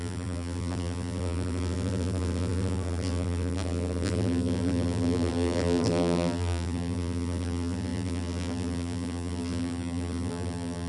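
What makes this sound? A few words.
engine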